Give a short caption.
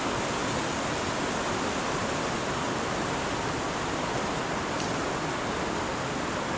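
A steady rushing noise with no tone or rhythm, holding an even level throughout.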